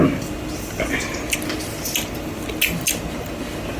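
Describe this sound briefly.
Snow crab leg shells cracking and snapping as they are broken open by hand.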